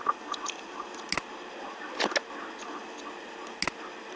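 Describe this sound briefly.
Computer mouse and keyboard clicks: about half a dozen sharp, short clicks at uneven intervals, two of them close together, over faint steady hiss.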